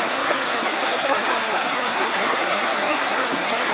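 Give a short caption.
Colorado River water rushing steadily over a shallow gravel riffle: a constant, even rush of fast-moving water.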